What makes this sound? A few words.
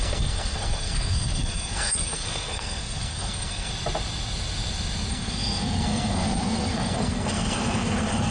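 steam locomotive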